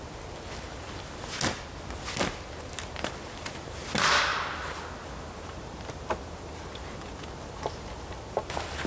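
Wooden poles and sticks knocking against each other as they are laid onto the frame of a stick A-frame shelter: a few sharp knocks about one and a half seconds in, the loudest about four seconds in with a short clatter after it, then lighter clicks of wood on wood.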